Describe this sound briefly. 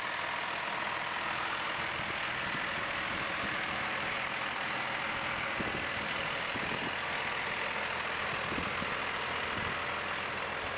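The 1997 Dodge Ram 2500's 5.9-litre Cummins turbo diesel idling steadily.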